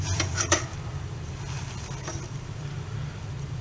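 A low, steady electrical hum with a slight buzz, and a couple of faint clicks within the first second.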